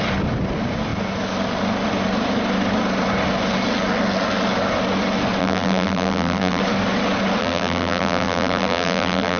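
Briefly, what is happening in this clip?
AgustaWestland AW139 helicopter running on the ground before lift-off, its twin turboshaft engines and main rotor turning at a steady speed. Steady high whistling tones from the turbines sit over the rotor and engine noise, with no change in pitch.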